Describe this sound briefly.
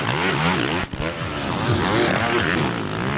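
Motocross bikes on a dirt track, their engines revving up and down again and again as the riders work the throttle over the jumps.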